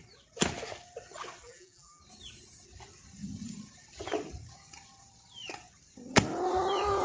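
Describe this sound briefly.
Bolo knife chopping through the stalk of a saba banana bunch to cut off the hands of fruit.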